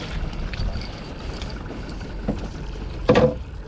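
Steady low rumble of a fishing boat on the water, with one short, loud sound about three seconds in.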